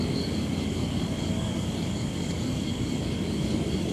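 A steady low rumbling noise, with an insect chirping in quick even pulses, about five or six a second, over it. The chirping fades somewhat after the first second and a half.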